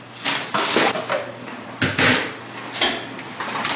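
Dishes and utensils being handled: a string of irregular knocks and clinks as things are set down and moved about.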